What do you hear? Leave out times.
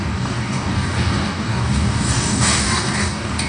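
Loaded covered hopper cars of a grain train rolling past with a steady low rumble of wheels on rail.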